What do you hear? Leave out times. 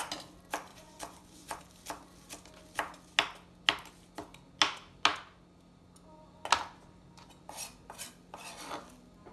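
Knife knocking against a cutting board as a tomato is sliced.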